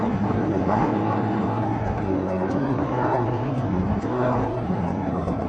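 A vehicle engine running steadily while driving along a highway, heard from the moving vehicle, with its pitch shifting slightly over a constant hiss of road and wind noise.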